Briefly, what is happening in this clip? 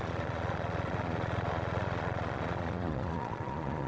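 Small motorbike engine running steadily as it rides along, with road and wind noise.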